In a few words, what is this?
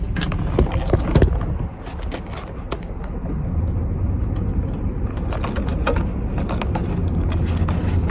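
handling noise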